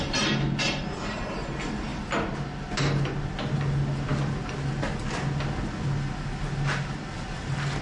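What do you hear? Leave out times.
Electric three-roll section bending machine running with a low hum that starts and stops, as a 30 × 10 mm steel flat bar is rolled through it, with scattered metallic clunks and knocks.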